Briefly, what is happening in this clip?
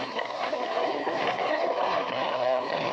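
Plarail toy train running along plastic track: its small battery motor and gears whir steadily while the wheels give off a continuous rattle of fine clicks.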